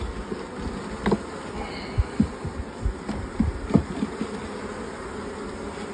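Honeybees humming steadily over an open hive, with several light knocks of wooden hive frames being set back into the box.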